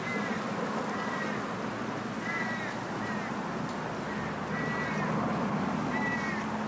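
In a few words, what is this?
animal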